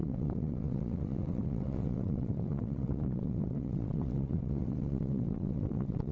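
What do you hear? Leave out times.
Wind buffeting the microphone at riding speed: a steady, loud low rushing rumble with no clear engine note above it.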